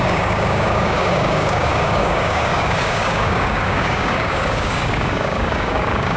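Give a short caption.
Airbus H145 helicopter running on the pad, its twin turboshaft engines whining over the chop of the main rotor and the hum of the shrouded Fenestron tail rotor, loud and steady.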